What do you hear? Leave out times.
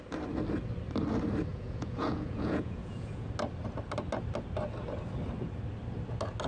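Hands splashing and swishing water in a small pool while handling plastic toys, with drips and a few light taps on plastic.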